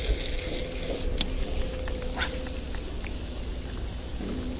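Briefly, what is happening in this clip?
Baitcasting reel wound steadily to retrieve a lure, an even whir.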